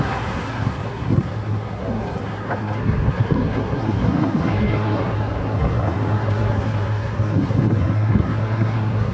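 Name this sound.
freight train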